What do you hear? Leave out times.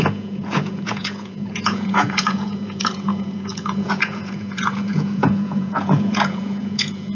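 Close-miked chewing and biting of sauce-covered chips, with many small wet mouth clicks and smacks. A steady low hum runs underneath.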